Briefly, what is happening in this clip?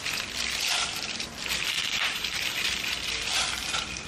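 Soft rustling and handling noises as a plastic-gloved hand lays strips of young coconut onto a tray of khanom krok.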